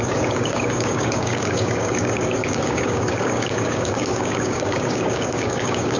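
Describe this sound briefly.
Garden fountain water trickling and splashing steadily, with many small drips and splashes.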